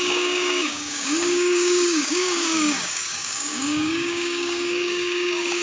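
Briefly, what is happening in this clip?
Huina RC excavator's electric motors whining as it digs and swings.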